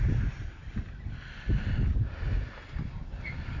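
Wind buffeting the microphone: a low rumble in gusts, strongest near the start and again about two seconds in.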